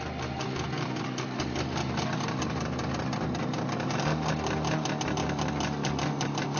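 Wheeled forest harvester's diesel engine running steadily, with a rapid, even ticking over it.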